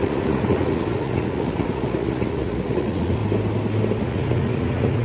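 A steady low vehicle hum over a rushing noise, rising slightly in pitch near the end.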